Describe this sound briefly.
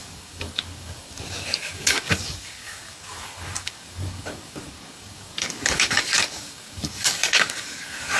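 Cut heat transfer vinyl being weeded: the excess peeled up off its carrier sheet in irregular spurts of crackling and ticking, with the sheet rustling as it is handled.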